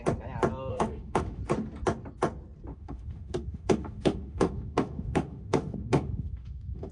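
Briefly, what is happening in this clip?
Hand tool striking oyster shells against a wooden plank to crack them open.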